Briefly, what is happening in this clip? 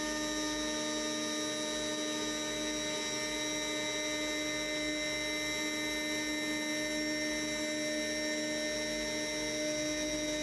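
CNC router carving birch plywood with a fine conical V-bit: the spindle gives a steady high whine.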